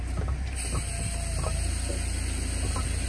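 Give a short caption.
Firewood processor's engine running steadily while split firewood knocks and clatters, landing on the pile in a truck bed and being moved about by hand. The knocks come now and then.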